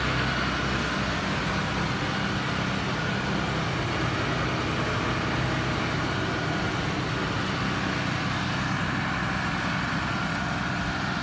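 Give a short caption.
Ram 5500's 6.7-litre Cummins turbo-diesel straight-six idling steadily, growing slightly fainter over time.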